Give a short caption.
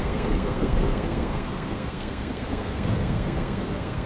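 Steady rainfall with deep, rolling rumbles of thunder.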